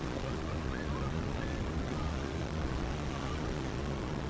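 Steady rush of wind and open sea with a low hum underneath, and a few faint short high calls.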